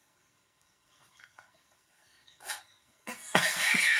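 A short puff of breath about two and a half seconds in, then a loud, breathy cough-like burst of voice starting near the end, from a toddler miming smoking a beedi.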